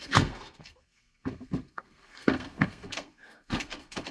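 Caliber folding aluminium ramp with a plywood deck being unfolded and set down: clanks and thuds, one loud knock at the start, then a run of quick knocks and clatter after a short pause.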